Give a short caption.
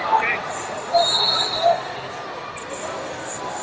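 Wrestling tournament hall ambience: distant voices and shouts in a large echoing hall.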